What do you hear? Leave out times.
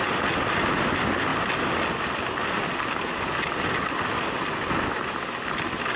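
Riding noise from a Yamaha YZF600R Thundercat sport bike on the move: a steady rush of wind and road noise with no clear engine note, growing gradually quieter as the bike slows, with a few faint clicks.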